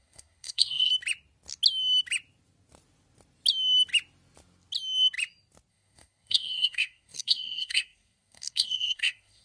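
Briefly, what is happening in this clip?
Ashy tailorbird singing.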